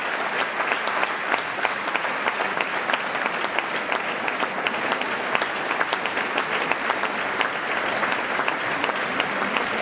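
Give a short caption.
Theatre audience applauding: sustained, dense clapping at an even level throughout.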